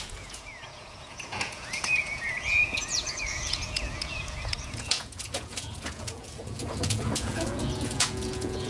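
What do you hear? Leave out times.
Wood fire burning in a clay tandoor, a low fluttering rumble with sharp crackles and pops.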